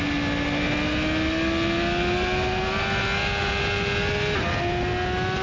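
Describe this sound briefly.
BMW S1000RR inline-four sport-bike engine with an Akrapovic exhaust, heard onboard at track speed over steady wind rush.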